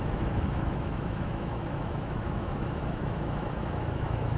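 Steady traffic noise on a city street: vehicle engines and tyres in a continuous low-pitched wash with no distinct events.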